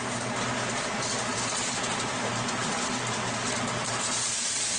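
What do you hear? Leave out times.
A sheet of kitchen wrap pulled from its box with a few light rustles and clicks.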